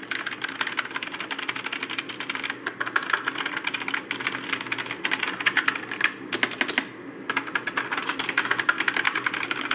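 Fast typing on an Imperion Sledgehammer 7 (KG-S07C) gaming keyboard with floating keycaps: a dense, continuous stream of key clicks, with a short break about six and a half seconds in.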